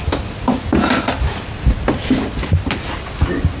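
A handful of light, separate knocks and rustles, spread unevenly: the handling noise and steps of people moving about a small room with a handheld camera.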